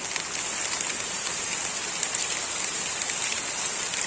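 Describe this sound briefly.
Steady rain falling, with many sharp drop clicks from raindrops striking the plastic raincoat and bags close by.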